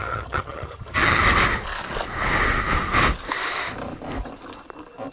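A person's breathing close on the microphone, two heavy breaths a little over a second apart.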